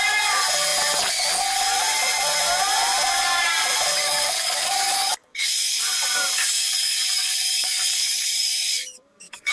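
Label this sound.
lathe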